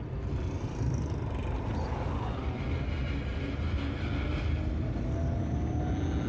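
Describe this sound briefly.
Car engine and road noise heard from inside the cabin of a small, older car on the move.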